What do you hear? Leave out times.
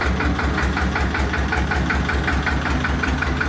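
A small tractor's engine idling steadily with an even, rapid pulsing beat.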